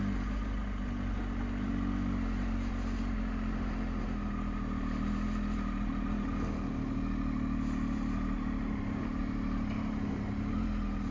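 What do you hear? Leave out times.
Triumph motorcycle engine running at low road speed, heard from the rider's seat.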